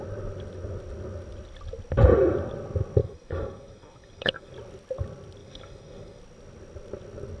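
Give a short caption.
Muffled underwater sound heard through a diving camera's housing.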